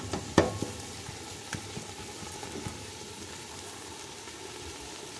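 A spoon knocks and scrapes against a large pot a few times in the first second. Then softened onion, tomato, garlic and green chillies sizzle steadily in the pot, a sign that the water they were stewed in has cooked off.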